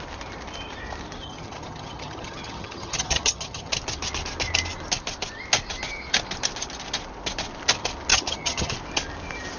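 Irregular sharp crackling and clicking of thin plastic being handled, starting about three seconds in: a plastic water bottle being picked up for watering the seed pots. Faint bird chirps sound in the background before it.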